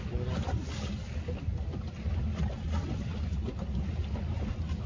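Small motor launch under way on open water: a steady low engine rumble, with wind on the microphone and water splashing against the hull now and then.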